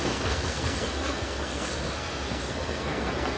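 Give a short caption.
Freight train tank cars rolling past in a steady rumble, with the clicking of steel wheels over the rail joints.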